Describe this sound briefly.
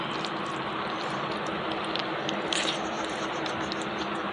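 Close-up eating sounds: fingers mixing rice and chicken curry on a plate, with chewing and many small clicks and squelches of the mouth, over a steady background hum.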